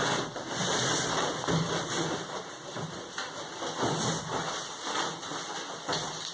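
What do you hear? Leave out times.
A large cardboard carton rustling and scraping as it is pulled up off a washing machine, with its white packing sheet crinkling; an uneven run of small scrapes and crackles.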